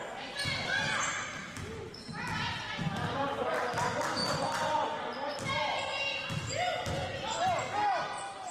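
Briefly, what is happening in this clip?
Basketball dribbled on a hardwood gym floor during play, under a steady background of indistinct players' and spectators' voices in a large gym.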